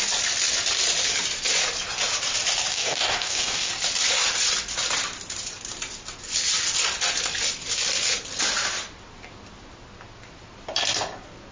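Crinkly packaging being handled and torn, a quiet run of rustling with sharp crackles that dies down about eight and a half seconds in, with one more short burst near the end.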